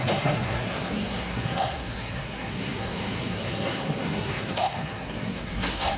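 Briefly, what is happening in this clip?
Heavy diesel trucks running in slow traffic.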